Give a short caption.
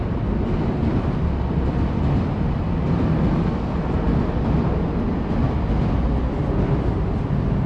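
Train running past: a steady low rumble throughout.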